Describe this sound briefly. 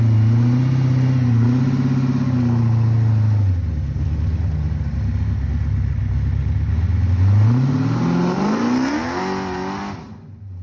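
545-cubic-inch big-block Ford V8 in a rock buggy revving hard in repeated bursts under load as it claws up a steep dirt climb, dropping back toward idle between them.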